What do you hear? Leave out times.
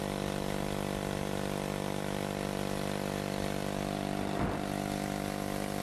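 Honda 50cc four-stroke engine on a motorized bicycle running steadily while under way.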